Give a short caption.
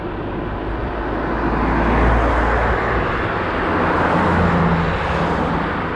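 Road traffic passing: several vehicles go by one after another, each swelling up and fading.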